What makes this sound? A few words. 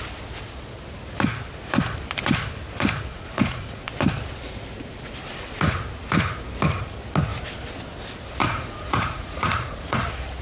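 wood chopping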